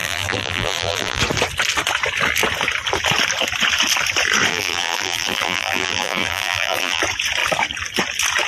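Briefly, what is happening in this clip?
Water buffalo hooves squelching and sloshing through wet mud as the animals tread it to mix it, a dense run of small wet splashes and sucks.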